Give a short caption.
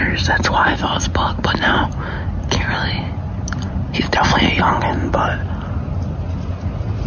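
A man whispering in short phrases, with pauses between them, over a steady low background rumble.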